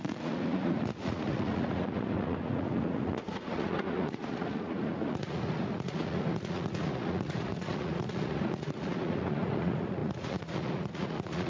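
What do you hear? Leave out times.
Daytime aerial fireworks: a dense, unbroken barrage of small salute bangs from shells bursting into clusters of smoke puffs, the reports coming too fast to count.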